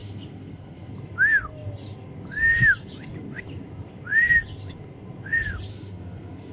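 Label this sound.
kitten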